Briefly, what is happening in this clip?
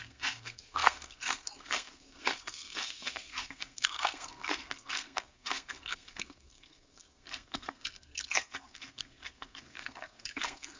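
Close-miked biting and chewing of raw banana stem core.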